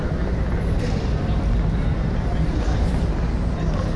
A walk through the city (part 6 - nightlife) - The Hague Nightlife
A walk through the city center on Saturday evening. (Mainly recorded on Plein). Binaural recording.